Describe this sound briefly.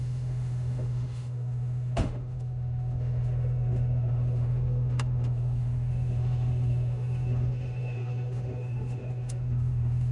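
Jeep on oversized tires driving slowly.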